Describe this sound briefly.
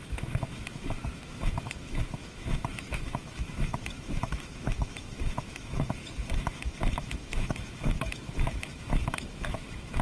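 Footsteps walking on a wooden boardwalk.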